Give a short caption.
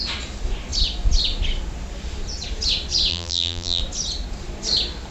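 Small birds chirping: many short, high chirps, each falling quickly in pitch, coming in irregular clusters throughout.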